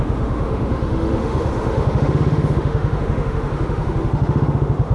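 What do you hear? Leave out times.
Motorcycle engine running as the bike is ridden, a steady fast pulsing under road and wind noise, its low pitch shifting a few times.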